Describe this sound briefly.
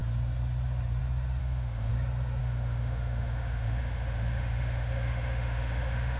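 Dump truck's diesel engine running steadily while the truck tips its load of rock and soil and lowers its bed.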